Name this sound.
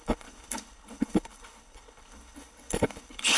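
impact driver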